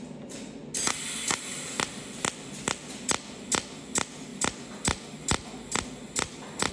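Cold welding machine's tungsten torch firing a steady train of arc pulses, a sharp snapping click a little more than twice a second, starting about half a second in, over a faint hiss. Each pulse lays one overlapping weld spot in continuous welding at a pulse current of 35.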